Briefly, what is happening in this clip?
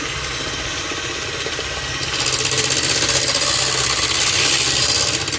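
Electric hand mixer running steadily, its beaters whirring through cooked caramel icing in a stainless steel pot.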